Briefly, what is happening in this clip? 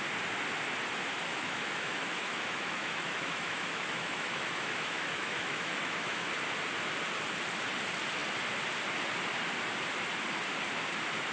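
Heavy tropical downpour: rain pouring down steadily as a constant, even hiss with no let-up.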